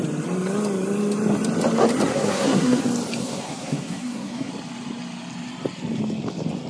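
An engine running with a steady hum. Its pitch wavers for the first second or so, rises a little about two seconds in, then holds level.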